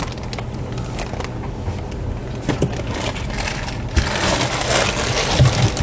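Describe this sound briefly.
Plastic packaging crinkling and rustling as a hand rummages through cosmetics bottles and tubes in a cardboard box, with short knocks of the plastic bottles against each other and the box.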